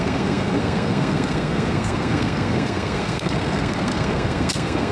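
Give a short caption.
Sheep carcass being cut up by hand with a knife: a few sharp knocks of the blade over a steady rushing outdoor noise.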